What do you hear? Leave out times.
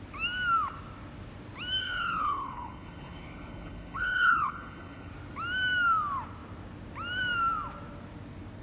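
A 24-day-old kitten meowing repeatedly.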